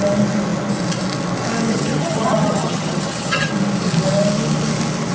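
Lamb fat sizzling as it is rubbed with tongs across a hot cast-iron jingisukan dome grill over charcoal, greasing the grill. A couple of light clicks come about three and a half seconds in.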